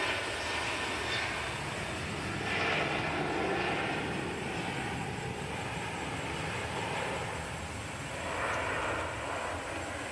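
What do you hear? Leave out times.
Jet engine noise from a Boeing 737-900ER's CFM56-7B turbofans as the airliner moves along the runway.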